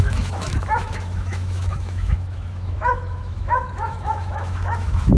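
Puppies play-wrestling, giving a string of short, high-pitched yips, most of them bunched together about three to four seconds in.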